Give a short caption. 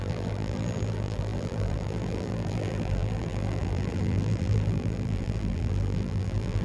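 Norfolk Southern train: a steady low rumble that swells and eases a few times.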